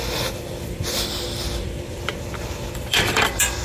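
Black metal fence gate being handled: a quick cluster of sharp metallic clanks and clicks from the gate and its latch about three seconds in, after soft rustling.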